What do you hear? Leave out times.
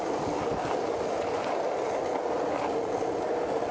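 Skateboard wheels rolling fast on asphalt: a steady, loud rolling rumble with a few faint clicks over joints and cracks in the road.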